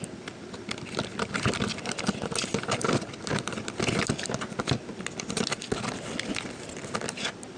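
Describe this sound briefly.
Small plastic toy-train parts being handled and fitted together by hand, with scattered clicks, taps and rustling as the speaker and chassis are pressed into the body.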